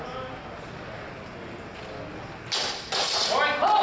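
Longsword bout: a sudden loud clash about three-quarters of the way in as the two fighters close, followed at once by loud shouting whose pitch rises as the exchange is called.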